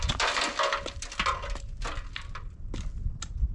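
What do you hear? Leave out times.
Irregular crunching, scraping and knocking.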